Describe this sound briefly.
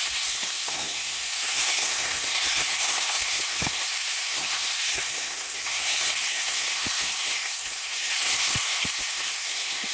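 Beef filet searing in hot oil in a frying pan: a steady sizzle, with a few faint clicks.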